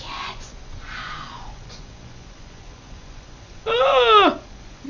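A high, wailing, voice-like cry about four seconds in, lasting about half a second and falling in pitch at its end, then a shorter, lower cry a moment later. Together they are heard as a ghostly voice saying "get out". Faint breathy sounds come before and after.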